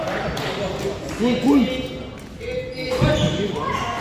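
Voices in a large, echoing sports hall, with a few short knocks from the badminton court.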